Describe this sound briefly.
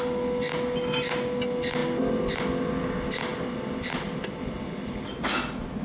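Pulse cold welder firing, each discharge a sharp snapping click, about nine of them at uneven intervals, as the filler strip is fused onto a red-hot weld bead.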